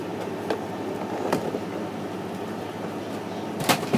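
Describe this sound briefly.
Low steady hiss from a TV/VCR combo playing the blank lead-in of a VHS tape, with a few faint clicks.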